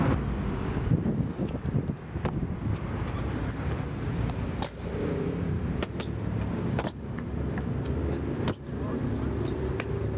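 Steady road-traffic noise with scattered sharp knocks throughout.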